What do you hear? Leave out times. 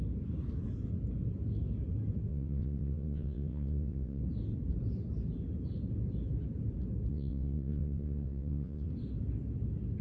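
Steady low outdoor rumble, with faint, brief chirps of small birds scattered over it.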